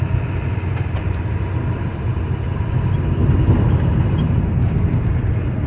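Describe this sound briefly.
Ford Econoline's 7.3 L Power Stroke turbo-diesel V8 running under load as the van climbs a hill, heard from inside the cab with road noise.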